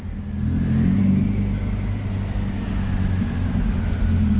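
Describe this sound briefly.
Subaru WRX's turbocharged flat-four engine through a Tomei Expreme titanium single-exit exhaust, running under light throttle at low speed, heard from inside the cabin.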